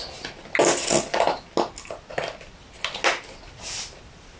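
A series of short rustles and clicks as painting materials are handled, the loudest about a second in and several smaller ones after it.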